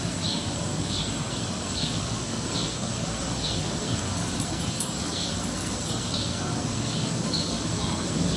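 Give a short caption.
Outdoor garden ambience.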